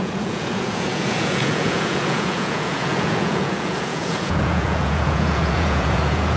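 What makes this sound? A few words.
ocean waves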